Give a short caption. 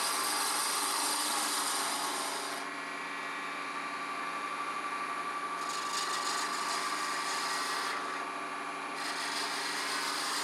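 Wood lathe running steadily while a skew chisel cuts two spinning ebony beads: three spells of hissing cutting noise over the lathe's steady hum, the last ending shortly before the tool is lifted off.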